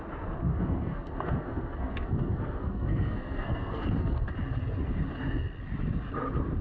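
Wind buffeting a chest-mounted action camera's microphone as a mountain bike rolls fast over a muddy dirt track, with tyre and mud noise and a few sharp clicks and rattles from the bike.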